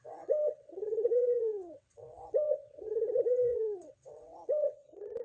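Dove cooing: three phrases about two seconds apart, each a short steady note followed by a longer coo that falls in pitch.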